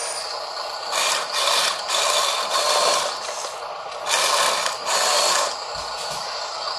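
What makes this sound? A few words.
toy motor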